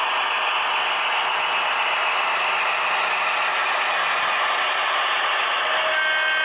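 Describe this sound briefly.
Piko V 200 model diesel locomotive and its train running along the model railway track, with a steady mechanical whirring and rolling clatter of motor, gears and wheels.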